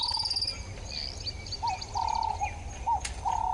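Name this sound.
frog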